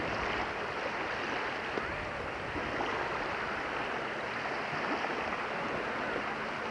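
Steady rushing noise of small waves and wind at the seashore, with faint distant voices.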